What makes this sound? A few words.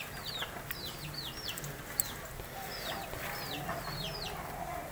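bird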